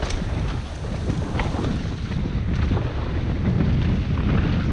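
Wind buffeting a helmet camera's microphone at speed, over the low rumble of a mountain bike's tyres on a rough, muddy trail, with scattered short knocks and rattles from the bike.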